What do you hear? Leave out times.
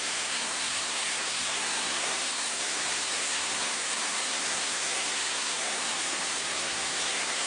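Waterfall crashing down rock into a pool close by: a steady, unbroken rush of falling water.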